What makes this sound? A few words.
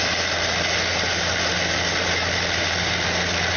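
toy train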